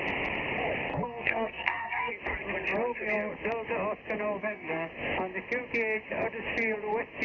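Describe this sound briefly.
Kenwood TS-590 HF transceiver receiving lower-sideband signals on the 40 m amateur band while being tuned across it.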